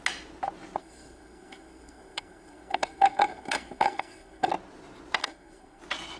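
Small plastic Shopkins figures clicking and clattering against the plastic pull-out drawer of a toy fridge as they are put in. Sparse single clicks at first, then a quick run of them around two and a half to three and a half seconds in, then a few more.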